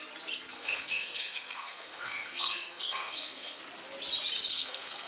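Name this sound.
birds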